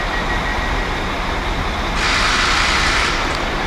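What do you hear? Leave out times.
Railway station background with a steady low rumble of trains.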